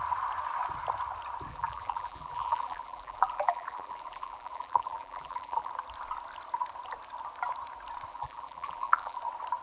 Rukliai, Lithuania, lake Giedrys underwater